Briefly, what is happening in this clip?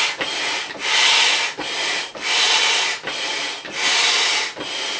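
Stand air pump pushing air through its hose into an inflatable vinyl pony.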